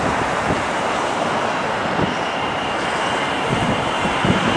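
Boeing 777-200ER airliner on final approach, its jet engines a steady rushing noise that grows slightly louder, with a thin high engine whine coming in near the end as the plane comes close.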